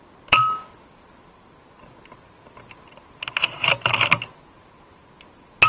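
Two shots from a .22 FX Impact M3 PCP air rifle, each a sharp crack with a short metallic ring, about five seconds apart. Between them comes a quick run of metallic clicks and clacks.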